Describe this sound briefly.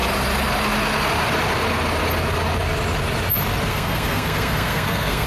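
Mixed street traffic: cars, minivans, motor scooters and trucks driving past, a steady rumble of engines and tyres.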